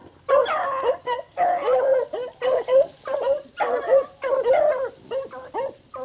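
Beagles baying on a trail in a steady run of short, repeated, high-pitched howling barks with almost no pauses.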